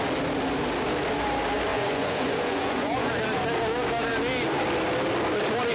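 IMCA Dirt Modified race cars' V8 engines running on a dirt oval, several engines at once, their pitch rising and falling as they accelerate and lift through the turns.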